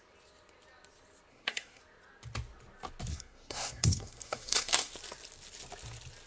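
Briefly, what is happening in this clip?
Sealed trading card boxes being handled and opened: wrapping and cardboard tearing and crinkling in two spells, with taps and knocks of the boxes being moved and set down.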